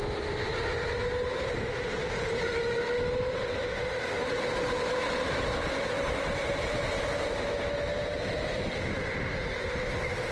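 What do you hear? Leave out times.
Electric go-kart motor whining under a low rumble of hard tyres on a concrete floor.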